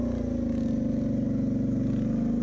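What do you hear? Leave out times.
Kawasaki KFX sport quad engine running under the rider, its pitch rising and falling as the throttle is worked over the sand track.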